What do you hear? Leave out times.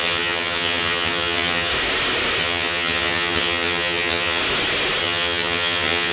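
Racing go-kart's engine running at speed, picked up by an onboard camera whose microphone is overloaded. It comes through as a constant, loud, distorted noise with no audible changes in revs.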